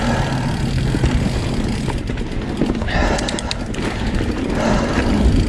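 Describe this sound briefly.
2019 Santa Cruz Blur C S mountain bike rolling downhill over a dirt singletrack: a steady low rumble of knobby tyres on dirt and the bike rattling over bumps.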